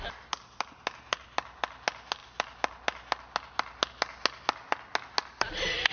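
A steady run of sharp, evenly spaced clicks, about four a second, starting about half a second in and stopping shortly before the end.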